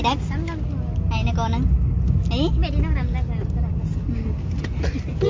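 Steady low rumble of a car, heard from inside the cabin, with people talking over it; the rumble drops away suddenly at the end.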